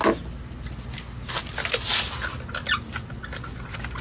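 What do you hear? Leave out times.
Irregular small metallic clicks and ticks of a socket wrench and extension working loose spark plugs out of a car engine's cylinder head.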